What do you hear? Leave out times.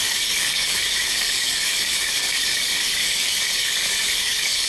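A whole pomfret deep-frying in hot oil in a wok: loud, steady sizzling.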